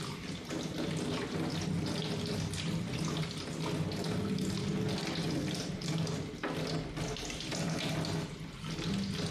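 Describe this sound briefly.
Kitchen tap running into a stainless-steel sink as a cabbage, a knife and spring onions are rinsed under the stream, the water splashing unevenly as they are turned in it, with an occasional knock.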